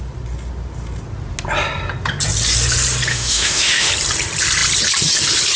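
A tap turned on about two and a half seconds in, then water running steadily from the tap into a sink.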